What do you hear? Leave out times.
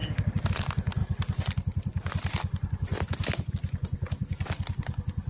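Footsteps through dry grass and brush, with twigs and stems crackling and snapping.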